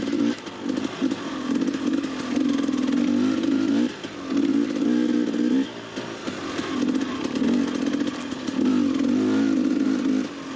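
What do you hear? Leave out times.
KTM enduro motorcycle engine under the rider, the throttle opened and closed again and again.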